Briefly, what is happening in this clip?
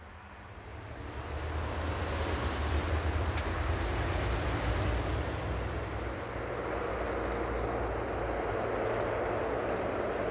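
Heavy diesel vehicles running and passing, a low engine rumble with road or rail noise.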